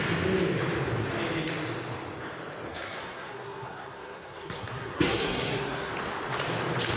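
Table tennis balls clicking off rubber bats and tables in a large hall, from several tables in play, with a sharp hit about five seconds in as the near rally gets going.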